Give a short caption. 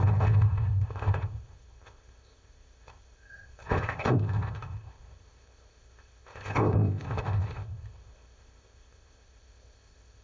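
A North Island robin bathing in a shallow metal water trough close to the camera.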